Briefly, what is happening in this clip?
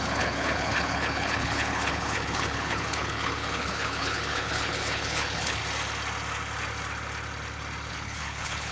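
Massey Ferguson 260 tractor's three-cylinder diesel engine running steadily under load, with the clatter of a tractor-mounted potato digger's shaking chain elevator sifting soil and potatoes.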